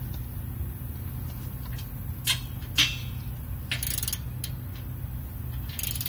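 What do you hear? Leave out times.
Socket ratchet clicking in short bursts as the bolts of a trailer tongue jack's mounting plate are tightened by hand, with a few sharp metallic clicks in between. A steady low hum runs underneath.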